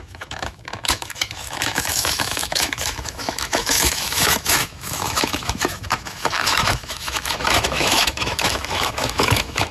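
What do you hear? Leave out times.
Cardboard backing card tearing and a clear plastic blister pack crinkling and crackling as it is torn open by hand to free a small diecast toy car.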